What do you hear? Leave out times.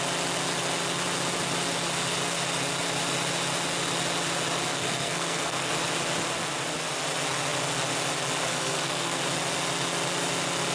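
Electric motors and propellers of a MikroKopter coaxial X8 multicopter, heard from the camera mounted on it: a steady drone of several held pitches over a dense hiss.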